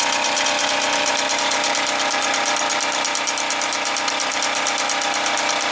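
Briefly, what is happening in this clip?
Wilesco D20 toy steam engine running fast with a rapid, even beat and a steady whirring hum from the engine and the belt-driven model workshop machines it powers.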